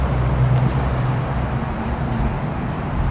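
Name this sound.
vehicle engine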